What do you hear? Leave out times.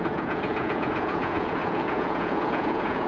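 Vulcan railcar RM 50 passing slowly at close range, its diesel engine running with a fast, even clatter that grows slightly louder.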